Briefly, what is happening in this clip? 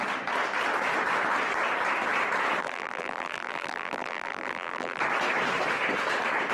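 A vibraphone's last low chord dies away, pulsing faintly.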